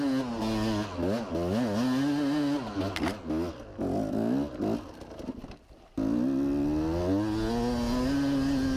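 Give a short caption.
KTM enduro dirt bike engine revving up and down constantly under a rider's throttle.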